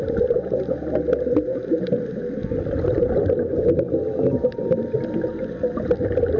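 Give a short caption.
Muffled underwater noise picked up by a camera below the surface.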